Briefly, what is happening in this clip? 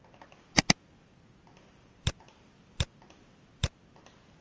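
Computer mouse clicking.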